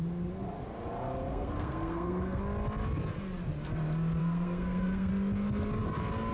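Ferrari 360 limousine's V8 engine pulling hard under acceleration, heard from inside the cabin. Its pitch climbs steadily and drops briefly about half a second in and again about three and a half seconds in as it changes gear.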